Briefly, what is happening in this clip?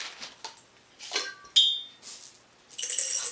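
Jelly beans clinking against a glass jar.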